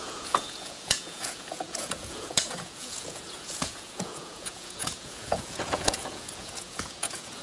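Irregular sharp knocks and clicks of wood on wood, roughly one a second, from birch poles and sticks.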